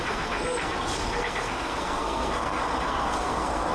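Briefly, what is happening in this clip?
Woodland ambience.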